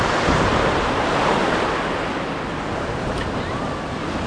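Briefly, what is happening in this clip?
Small waves washing up and draining back over a rocky, pebbly shore, rising and easing gently, with wind rumbling on the microphone.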